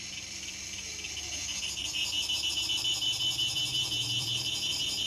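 Insects chirping in a fast, even pulsing rhythm that grows louder about one and a half seconds in, over a faint low hum.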